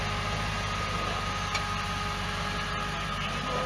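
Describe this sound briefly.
Jeep rock crawler's engine idling steadily with a low, even hum.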